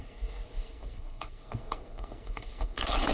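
Hands handling a boxed pack of trading cards in its clear plastic wrap: scattered light clicks and taps, then a short burst of plastic crinkling a little past two and a half seconds in, the loudest sound.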